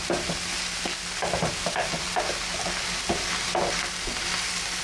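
Egg and vegetables frying on an electric griddle plate with a steady sizzle, while a spatula stirs and scrapes them, giving irregular short clicks and scrapes against the plate.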